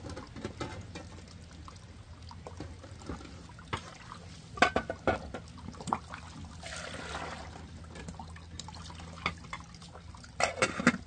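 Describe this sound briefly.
Water trickling and dripping, with scattered clicks and knocks.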